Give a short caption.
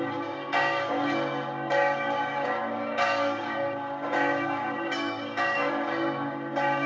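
Several church bells in a bell tower ringing together.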